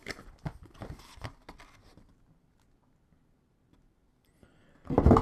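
Plastic packaging wrap crinkling and tearing in a quick run of small crackles, stopping about halfway through. A louder thump comes near the end.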